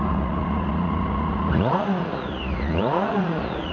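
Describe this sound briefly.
Triumph Daytona 675 inline three-cylinder engine idling steadily.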